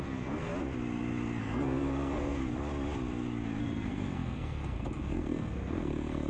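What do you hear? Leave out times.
A 2017 Husqvarna FC250 motocross bike's four-stroke single-cylinder engine being ridden hard, its pitch climbing and dropping again and again as the throttle is opened and shut and it runs up through the gears.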